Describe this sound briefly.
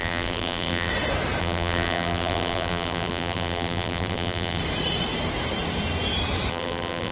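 Steady low rumble of city traffic, with a few faint short high-pitched tones sounding over it.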